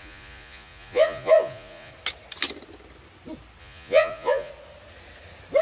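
A dog barking in quick double barks, two pairs about three seconds apart, each bark dropping in pitch. Between the pairs come two sharp clicks.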